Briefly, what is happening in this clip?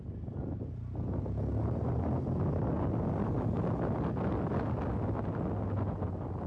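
Motorcycle engine running while riding, with wind rushing over the microphone.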